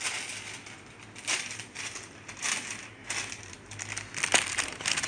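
A thin printed carry bag crinkling and rustling in uneven handfuls as it is handled and folded. The sound cuts off suddenly near the end.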